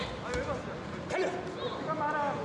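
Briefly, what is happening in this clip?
Several voices call out and talk over one another throughout. A few sharp thumps come through.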